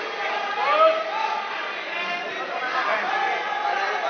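Spectators chattering in a football stadium stand, many voices overlapping without clear words, with one louder voice calling out about a second in.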